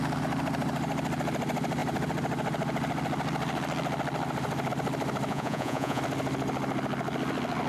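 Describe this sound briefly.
Small two-blade helicopter running steadily, its engine and rotor going with a constant pitch.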